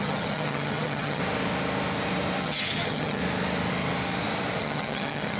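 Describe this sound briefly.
R62A subway train running away down the tunnel, a steady rumble echoing through the underground station.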